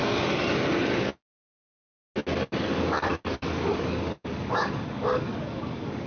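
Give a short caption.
Steady outdoor street background noise.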